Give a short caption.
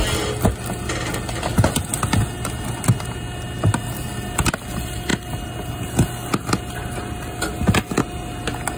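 Vertical cardboard baler running through a cycle.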